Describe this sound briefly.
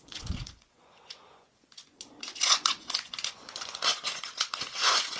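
Foil Pokémon booster pack wrapper being torn open and crinkled by hand.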